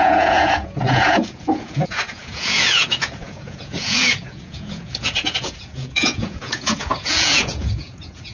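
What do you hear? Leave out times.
Wood rubbing and scraping in irregular strokes of hand work on a wooden sliding cupboard, with a few sharp knocks between them.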